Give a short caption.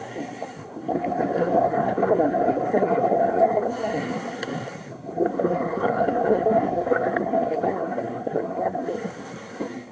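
Scuba diver breathing underwater through a regulator.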